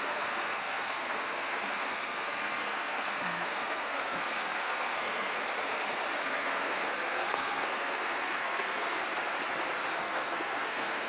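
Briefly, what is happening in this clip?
Waterfall tumbling down in cascades: a steady, even rush of falling water.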